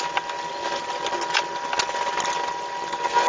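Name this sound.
spray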